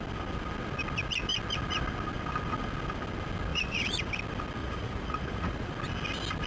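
Ospreys giving short, high whistled chirps in quick runs: a run of several about a second in, another short run a little before the middle, and a few more near the end. A faint steady hum lies under the calls.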